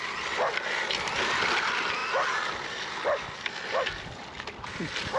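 A dog barking in short yips, about five times roughly a second apart, over a steady rushing noise.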